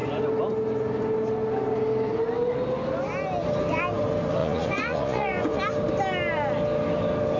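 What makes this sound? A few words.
ferry engine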